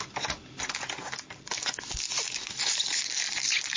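Foil wrapper of a 2015-16 Upper Deck Series Two hockey card pack crinkling as it is handled, with scattered crackles at first and a dense, louder rustle in the second half.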